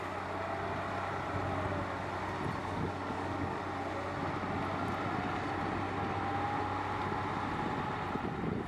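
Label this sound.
diesel engine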